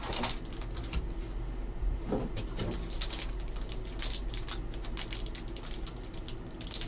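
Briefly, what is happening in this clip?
Cardboard card boxes and packaging being handled by hand: scattered taps, scrapes and rustles.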